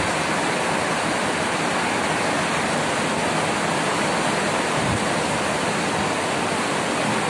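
Steady, even rushing hiss with no speech, and one faint low bump about four and a half seconds in.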